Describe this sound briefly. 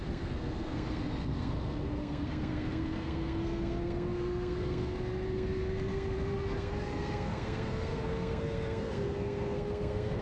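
Honda CBR1000RR superbike's inline-four engine at speed on track, its pitch climbing steadily with small steps at the gear changes.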